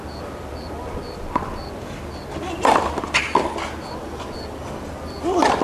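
Tennis rally: a few sharp pops of racket striking ball, spread between about two and a half and five and a half seconds in, the last as a player volleys at the net. Near the end the crowd suddenly breaks into applause and cheering.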